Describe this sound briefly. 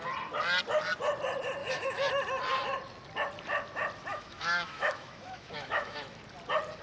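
A flock of domestic geese honking.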